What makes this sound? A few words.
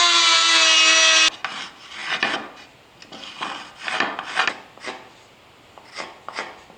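rotary tool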